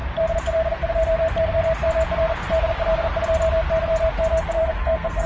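Morse code CW sidetone from an Icom IC-7300 transceiver: one steady mid-pitched tone keyed into dots and dashes as a CW test call is sent on the air. A faint hiss and low hum lie beneath it.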